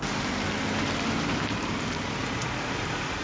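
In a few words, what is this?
car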